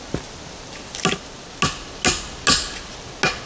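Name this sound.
axe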